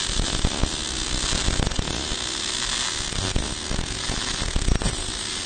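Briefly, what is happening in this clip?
MIG welding arc crackling steadily as a vertical fillet bead is laid in a steel corner joint.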